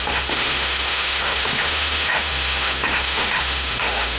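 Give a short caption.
Yakisoba noodles frying in a hot pan.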